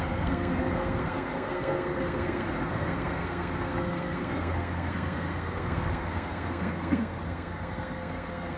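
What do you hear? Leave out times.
Kubota DC105X rice combine harvester running steadily under load, its engine droning with the noise of the threshing and straw discharge as it harvests.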